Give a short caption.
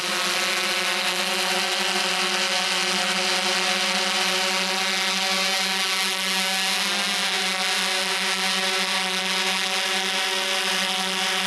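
DJI S1000 octocopter's electric motors and propellers heard from the camera on board.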